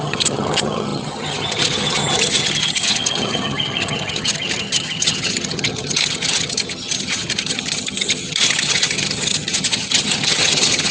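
Rustling and crinkling with scattered sharp clicks: hands working a rubber O-ring onto a water pump, with the phone rubbing against hands and part close to the microphone.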